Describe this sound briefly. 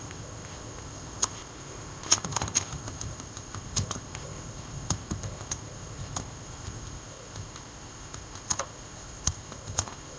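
Computer keyboard and mouse clicking: sharp single clicks and quick pairs at an irregular pace, over faint room hiss.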